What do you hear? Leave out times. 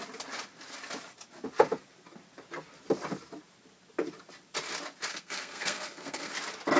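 Tissue paper and a cardboard shoebox being handled as a pair of sneakers is unwrapped: irregular rustling, crinkling and light knocks.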